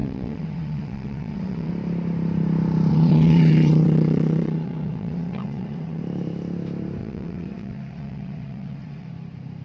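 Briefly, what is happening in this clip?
Motor vehicles passing on a road one at a time.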